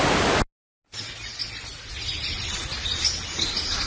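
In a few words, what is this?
birds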